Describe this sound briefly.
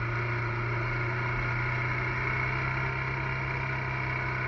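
ATV engine running steadily.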